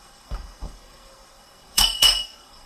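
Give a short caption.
A metal spoon knocking against a ceramic bowl while soybean paste is spooned onto chopped chilies: two dull knocks.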